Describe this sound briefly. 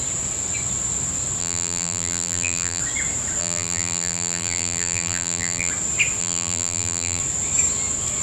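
Steady high-pitched insect chorus in tropical forest, one unbroken shrill tone, with scattered short bird chirps over it.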